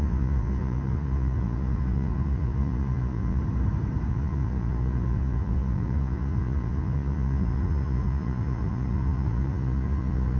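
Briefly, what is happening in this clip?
Cabin noise of a Boeing 737-800 airliner: its CFM56 jet engines and the rushing airflow make a steady low drone, with a faint steady whine above it.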